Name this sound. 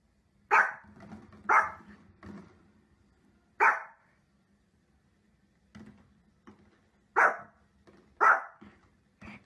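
dog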